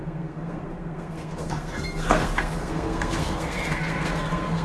elevator from ground floor to 1st level
Berlin, Germany, 20 February 2011, 16:50